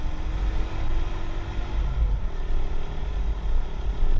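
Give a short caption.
Motorcycle riding noise: steady wind rumble buffeting an action camera's built-in microphone over the running engine and road noise.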